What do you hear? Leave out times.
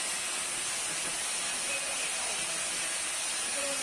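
Handheld electric angle grinder running at speed with its disc grinding steel bar: a steady high whine over a harsh hiss.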